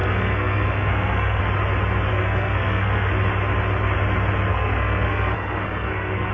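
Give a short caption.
Steady hiss of an open radio channel with no voices on it, with a thin steady tone and a low hum underneath.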